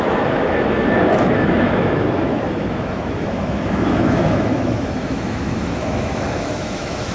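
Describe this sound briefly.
Twin jet engines of an Airbus A330-300 rumbling as the airliner climbs away, the sound fading steadily as it recedes. A few brief swells of noise rise and pass along the way.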